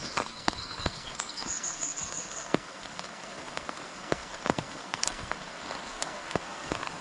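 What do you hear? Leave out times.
Rain falling steadily.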